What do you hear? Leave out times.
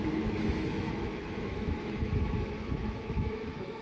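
Electric suburban train in an underground station.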